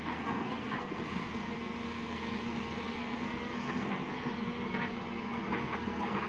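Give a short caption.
Hyundai 220-9S crawler excavator's diesel engine running steadily under working load, with scattered sharp knocks and cracks as the bucket works through branches and debris on the riverbank.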